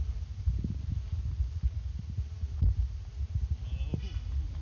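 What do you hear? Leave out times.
Low, steady rumble inside a car's cabin as it drives over a rough gravel road, with a few sharp knocks from bumps in the road.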